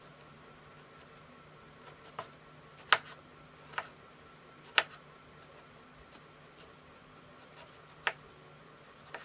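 Kitchen knife cutting through a tomato and knocking on a wooden chopping board: about half a dozen sharp, irregular taps, with quiet stretches between them.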